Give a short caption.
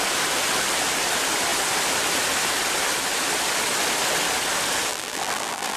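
Rushing water of a rocky mountain stream spilling over small waterfalls: a steady, full hiss that starts abruptly.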